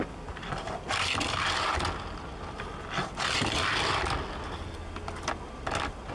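Die-cast Hot Wheels Custom '66 GTO Wagon rolling on its wheels along orange plastic Hot Wheels track, pushed by hand. It makes three rushing runs of about a second each.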